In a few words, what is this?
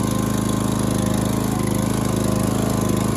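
lawn mower engine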